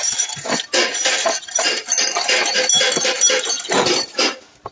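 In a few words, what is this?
chain hoist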